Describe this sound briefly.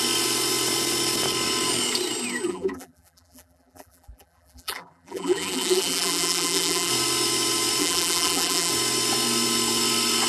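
Metal lathe running steadily with its motor and gear whine while an indexable carbide tool turns a steel part.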